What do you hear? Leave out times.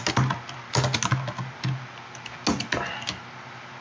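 Typing on a computer keyboard: a few short runs of keystroke clicks with pauses between them.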